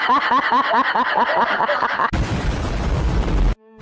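Hearty laughter in rapid repeated bursts, about five a second, lasting about two seconds. It breaks off into a loud burst of static-like hiss that lasts about a second and a half and cuts off suddenly, followed by a brief gap and a couple of sharp clicks near the end.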